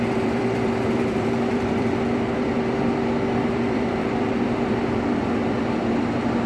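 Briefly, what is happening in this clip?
Heavy diesel engines of a tipper truck and a Vögele Super 1400 asphalt paver running steadily together as the truck tips asphalt into the paver.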